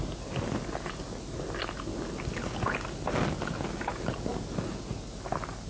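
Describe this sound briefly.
Close-up eating sounds: a person chewing and smacking on rice and spicy adobo eaten by hand, with many short, irregular mouth clicks.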